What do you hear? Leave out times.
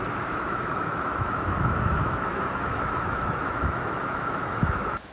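Loud, steady rush of water with a few low thumps.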